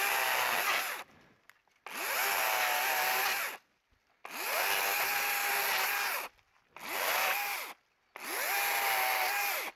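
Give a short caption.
DeWalt cordless battery chainsaw making a series of short cuts through bush honeysuckle stems. Its electric motor whine starts and stops about a dozen times, with no idling between cuts, and the pitch dips as the chain bites into the wood.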